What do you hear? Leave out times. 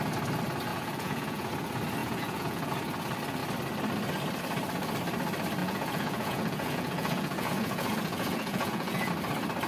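Sonalika 745 tractor's diesel engine running steadily as the tractor drives along a rough dirt track, heard from the driver's seat.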